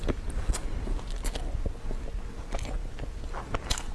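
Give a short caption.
Close-miked mouth sounds of biting into and chewing soft buns dipped in chocolate sauce: many short, sharp clicks scattered irregularly as the food is bitten and chewed.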